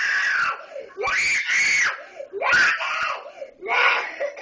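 A three-year-old girl screaming in a tantrum: about five loud, high-pitched screams in a row, each broken off by a short pause for breath.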